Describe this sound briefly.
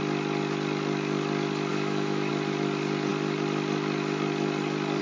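Steady low electrical hum of running aquarium equipment.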